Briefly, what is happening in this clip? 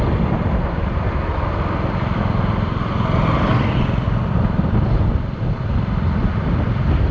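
Motorcycle engine running steadily while riding at road speed, under a steady low wind rumble on the microphone.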